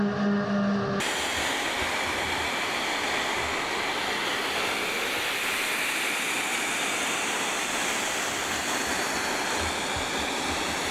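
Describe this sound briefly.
Steady motor whine from the RC airboat's two brushless-motor ducted fans. It cuts to a long stretch of even rushing noise with no clear tone.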